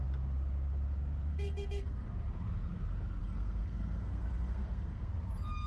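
Street traffic in a jam: a steady low rumble of engines with vehicle horns honking, a quick three-toot burst about one and a half seconds in and another horn near the end.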